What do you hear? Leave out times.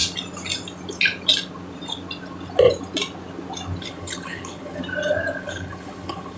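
Crunchy chewing of raw cucumber and carrot salad.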